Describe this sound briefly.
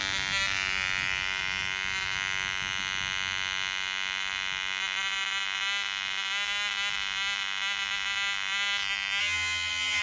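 Tiny 1/2A-size model airplane engine running flat out at a steady high-pitched buzz, its pitch shifting slightly now and then. Wind rumbles on the microphone under it for the first two-thirds.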